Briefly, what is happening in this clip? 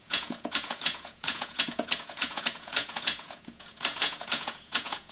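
Typewriter keys striking in quick, irregular runs of clacks.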